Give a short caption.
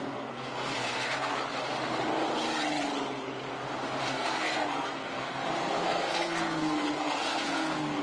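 Field of turbo-diesel Formula Truck racing trucks passing on the circuit. The loud engine noise is sustained, and repeated engine notes fall in pitch as each truck goes by.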